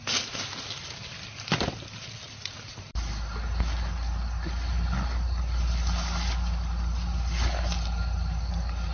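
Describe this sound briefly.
Outdoor ambience while fruit is picked from a tree: leaves and branches rustle, with scattered clicks and light knocks over a steady low wind rumble on the microphone.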